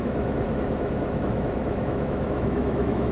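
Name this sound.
diesel locomotive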